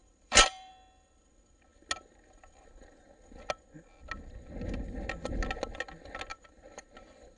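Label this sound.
gun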